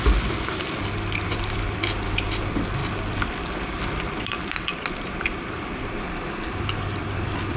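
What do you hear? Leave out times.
Broth of an offal hotpot bubbling in an electric hot pot, a steady hiss, while a ladle scoops from it.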